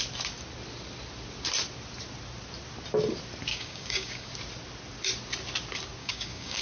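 Scattered plastic clicks and light knocks from handling and prying at a small black plastic DIY 18650 power-bank case. One sharp click about five seconds in is the loudest, and a quick run of small clicks comes near the end.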